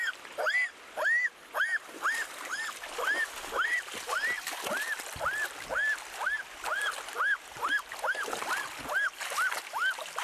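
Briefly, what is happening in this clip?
Splashing in shallow water as a boy wades in and grabs fish by hand.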